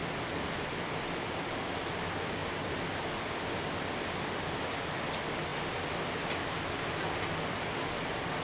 Rende 2nd Rd., 桃園市八德區 - Thunderstorm
Thunderstorm, rain, Traffic sound
Zoom H2n MS+XY
14 August 2020, 18:38